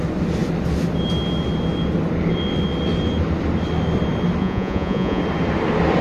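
Duewag NF6D low-floor tram with a steady hum from its drive equipment, and four high beeps about a second long each, the warning signal before the doors close.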